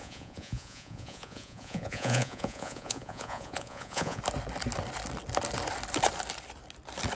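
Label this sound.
foil packs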